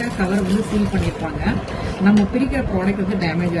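Speech: a woman talking throughout.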